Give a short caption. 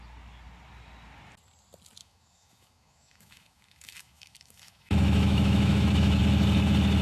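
Car driving, its engine and road noise steady and loud as heard from inside the cabin. The noise comes in two long stretches.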